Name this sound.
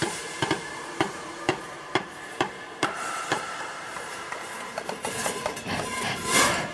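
knocking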